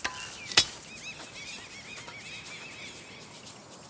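Two sharp knocks about half a second apart, then faint chirping of small birds over quiet outdoor ambience.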